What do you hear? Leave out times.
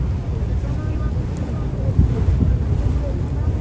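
Wind buffeting the microphone over the running engine and water noise of a lake passenger ferry.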